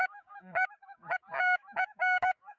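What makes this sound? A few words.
goose flock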